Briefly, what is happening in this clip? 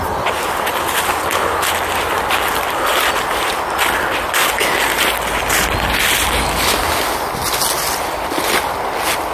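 Footsteps crunching and rustling through a thick layer of dry fallen leaves, in an irregular walking rhythm with sharp crackles among the steps.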